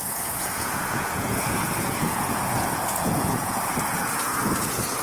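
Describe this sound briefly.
Wind rumbling on the microphone.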